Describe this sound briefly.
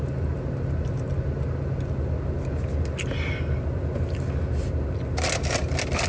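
Idling car engine heard from inside the cabin, a steady low hum.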